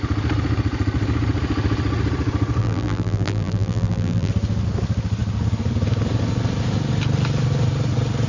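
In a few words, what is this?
ATV engine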